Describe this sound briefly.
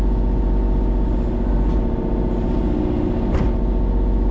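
Kubota mini excavator's diesel engine running steadily under load as the boom and bucket dig, heard from the operator's seat.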